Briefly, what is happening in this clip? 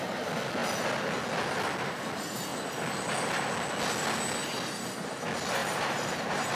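Amtrak passenger train approaching and crossing a steel truss bridge.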